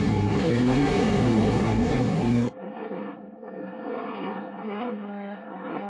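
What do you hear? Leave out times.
Cammed Hemi V8 of a Ram 1500 pickup idling with a steady, lumpy rhythm, heard from inside the cab, with a few short bursts of hiss.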